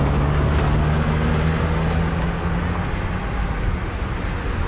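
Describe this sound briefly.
Car engine and road noise of a car being driven, the engine note stepping up and down in pitch as it speeds up and changes gear.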